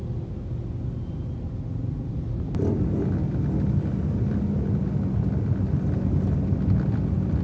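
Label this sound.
car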